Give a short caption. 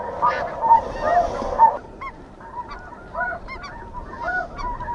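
A flock of snow geese calling: many short, high-pitched honks overlapping in a continuous chorus.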